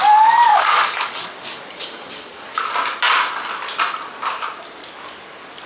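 A small plastic toy truck clattering and knocking on a ceramic tile floor as it is pushed and handled, in a run of short, irregular clicks and knocks.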